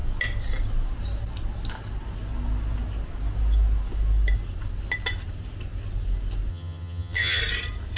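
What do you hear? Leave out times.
Metal spoon clinking and scraping on a ceramic plate.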